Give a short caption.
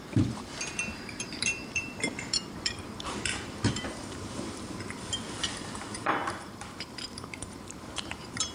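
Forks and knives clinking and tapping on china dinner plates, with an occasional clink of glass: many sharp, irregular clicks of people eating at a table.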